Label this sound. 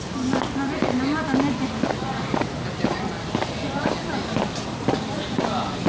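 footsteps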